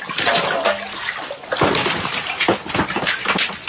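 Water splashing in an ice-fishing hole as a hand reaches in to grab a whitefish, a string of sharp splashes and knocks with the loudest about two seconds in.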